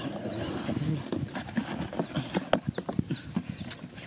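A cardboard box being picked up and handled, with many quick irregular knocks, clicks and scrapes. From about two seconds in come several short, high chirps that fall in pitch.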